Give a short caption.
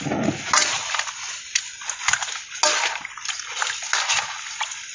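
Fish steaks coated in wet spice paste being moved by hand in a stainless steel bowl: a handful of separate clicks and knocks against the steel.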